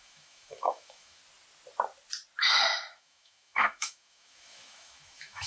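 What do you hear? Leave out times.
Milk being gulped from a glass.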